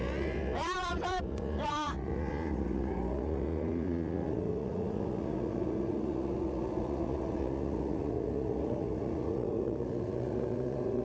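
Motorcycle engine running: its note rises from about two and a half seconds in, then holds steady, over a heavy low wind rumble on the microphone. A few shouted words about half a second in.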